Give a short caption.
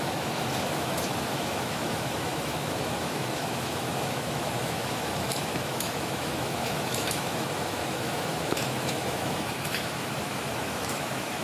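Ice cubes clinking now and then against a plastic spoon and drinking glasses, a handful of light clicks over a steady rushing hiss.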